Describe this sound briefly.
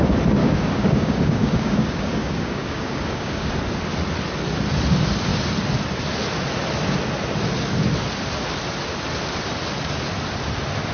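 Steady rain with rolls of thunder.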